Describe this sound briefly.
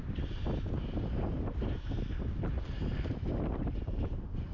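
Wind buffeting a phone's microphone: a gusty, irregular low rumble outdoors on a windy day.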